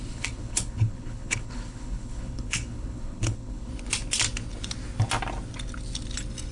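A string of separate sharp plastic clicks and snaps as the black plastic case of a cheap USB car charger is prised apart at its seam with a green plastic pry tool.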